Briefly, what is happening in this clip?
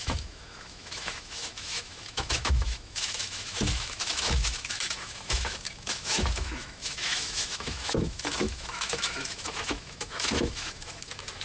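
Dry leaf litter and twigs rustling and crinkling, with many irregular sharp snaps and crackles.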